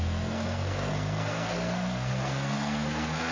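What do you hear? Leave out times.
Porsche 996 Turbo's twin-turbo flat-six through a SCART stainless sport exhaust, run on a chassis dyno: it holds a steady low engine speed.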